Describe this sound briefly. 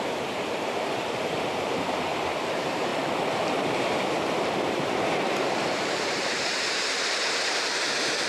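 Small sea waves breaking over rocks and washing up a shingle beach.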